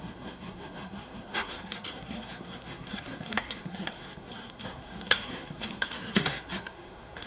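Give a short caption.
Knife cutting horizontally through a baked red velvet cake, trimming the domed top level along metal cake-levelling guides: a faint rasping of the blade through the crumb with scattered light clicks.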